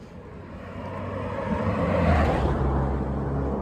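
A motor vehicle driving past fast and close. Its engine and tyre noise swell to a peak a little past two seconds in, then ease off slightly.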